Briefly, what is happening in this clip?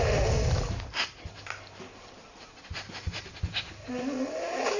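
A sleeping man snoring loudly in long, rasping snores.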